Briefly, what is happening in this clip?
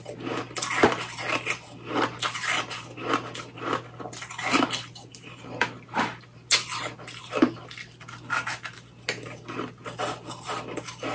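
Close-miked chewing of a mouthful of shaved ice, a dense run of irregular crisp crunches with a few short pauses.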